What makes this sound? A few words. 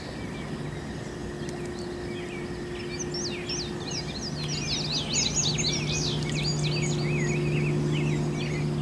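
bird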